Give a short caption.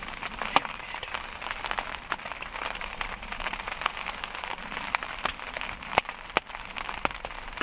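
Steady rain, with many individual drops tapping sharply on a nearby surface.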